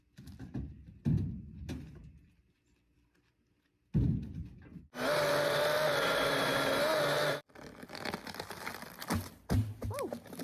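Heavy thunks of pine rounds dropped into a pickup's bed, twice. Then a DeWalt 20V cordless chainsaw runs with a steady electric whine for about two seconds as it cuts pine, stops, and is followed by scattered knocks and clatter.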